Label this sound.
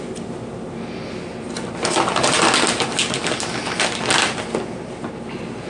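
plastic bag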